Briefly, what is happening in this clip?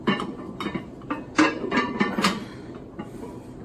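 Loaded barbell clanking: the weight plates and steel bar knock and clink in a quick run of sharp metallic hits as the bar is gripped and worked against the rubber floor.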